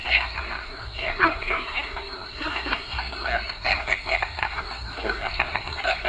Fuyang Eco Park, Da'an District, Taipei City - Frogs chirping
in the Park, Frogs chirping